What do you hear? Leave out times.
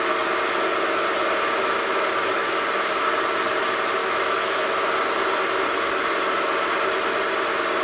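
Benchtop milling machine running steadily.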